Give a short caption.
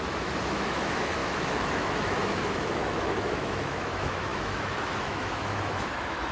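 Steady road traffic noise from a busy motorway, with the hiss of tyres on wet asphalt; the noise shifts in tone a few times.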